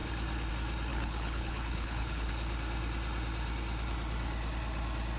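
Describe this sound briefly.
A 40-year-old John Deere tractor's six-cylinder diesel engine running loud and steady at a constant speed.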